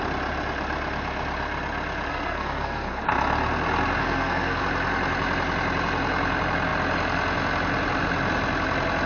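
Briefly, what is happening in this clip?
David Brown 990 tractor's diesel engine idling just after a start.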